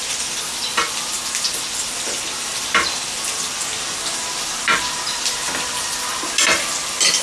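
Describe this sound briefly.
Pork belly sizzling steadily on a tabletop grill.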